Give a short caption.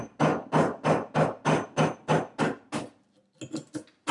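Wooden mallet knocking on a Japanese kitchen knife held in a bench vise, driving the wooden handle off the tang.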